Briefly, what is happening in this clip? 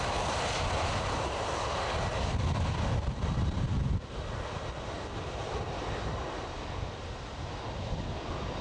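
Boeing 767-200 freighter's two jet engines spooling up to takeoff power.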